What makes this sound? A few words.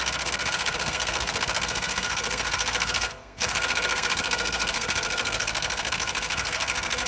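impact wrench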